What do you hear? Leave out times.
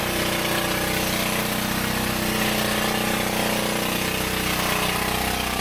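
An engine running steadily at one constant speed, an even unchanging drone.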